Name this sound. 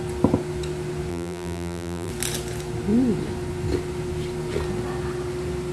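eating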